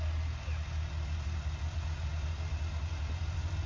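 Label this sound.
vehicle engine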